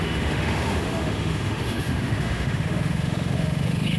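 A motor engine running with a low, pulsing rumble that grows louder towards the end, over faint crowd voices.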